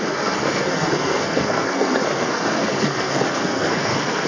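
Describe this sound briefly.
A fast river rushing over shallow rapids: a steady, loud rush of white water.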